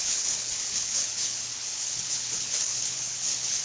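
Steady background hiss with a faint low hum, and no distinct event standing out.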